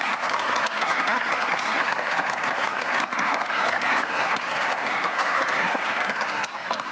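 Audience applauding: dense, steady clapping from a large crowd that thins out near the end.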